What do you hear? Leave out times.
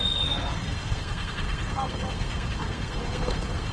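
Steady low rumble of street traffic with indistinct voices in the background.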